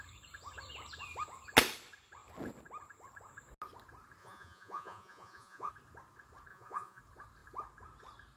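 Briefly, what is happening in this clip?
Air rifle fired several times at an iguana in a palm.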